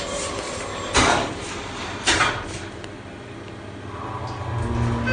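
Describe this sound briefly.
Elevator door-close button clicked.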